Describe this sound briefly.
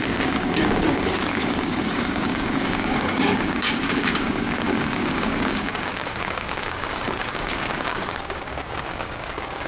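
Camp stove burner flame burning with a steady low rush over steadily falling rain, with a few sharp knocks.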